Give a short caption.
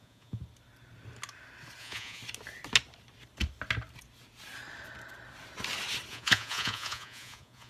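Cardstock paper rustling and rubbing as hands press a glued paper cutout flat, in two stretches, with a few sharp clicks and taps between.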